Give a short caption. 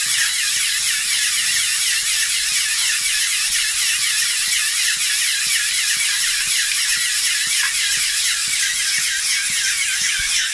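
LEGO pneumatic pumps driven by NXT/EV3 motors, running steadily with a fast, even mechanical whirr, while water jets spray from the fountain nozzles.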